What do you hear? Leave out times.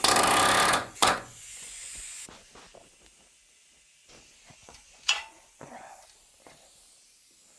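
Pneumatic palm nailer hammering nails into wooden ceiling joists to fasten electrical boxes.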